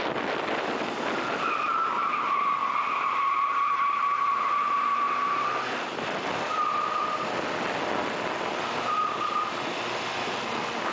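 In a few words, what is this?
tire squeal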